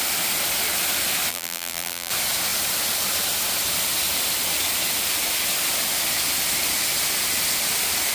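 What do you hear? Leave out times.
Waterfall cascading over rock into a shallow pool.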